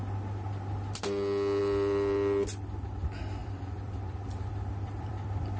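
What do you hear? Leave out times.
Homemade spot welder's transformer humming steadily after switch-on.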